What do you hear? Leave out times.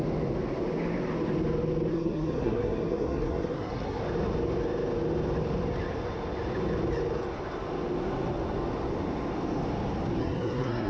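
Go-kart engine running at a steady, moderate speed under safety-kart conditions, its pitch holding fairly even with small rises and dips.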